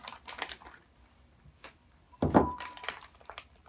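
Plastic bag crinkling, then about two and a half seconds in a single thump with a short ring as a glass bowl is set down on the countertop.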